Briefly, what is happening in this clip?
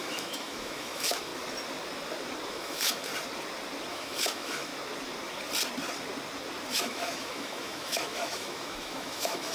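Cleaver chopping spring onions on a thick wooden chopping block.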